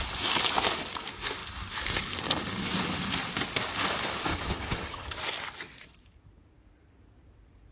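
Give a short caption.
Onions pulled by hand out of dry soil.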